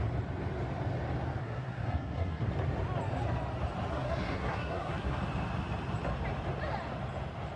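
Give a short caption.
Arrow Dynamics steel looping coaster train running on its track.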